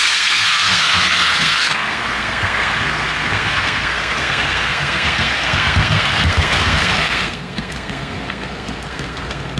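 HO scale 89-foot flatcar rolling freely along the track, its wheels on the rails giving a steady rolling hiss. The hiss drops in level about one and a half seconds in and stops shortly before the end.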